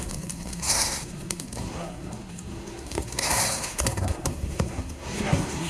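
Wet hands patting and smoothing mashed potato in an aluminium baking pan: soft squishing and scraping with small clicks, and two short hissy rushes about a second and three and a half seconds in.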